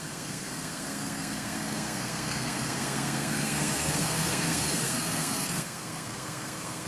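Motor vehicles passing on a road: engine hum and tyre noise grow louder over about five seconds, then drop away sharply a little after five and a half seconds in.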